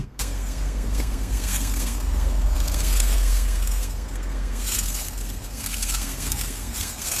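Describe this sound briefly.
Thin plastic bag being handled and filled with dried leaves, crinkling and rustling in repeated bursts, over a low rumble.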